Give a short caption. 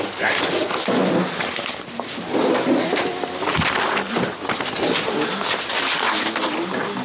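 Indistinct talk in a room, mixed with rustling and sharp clicks of paper handout sheets being handled and passed along rows.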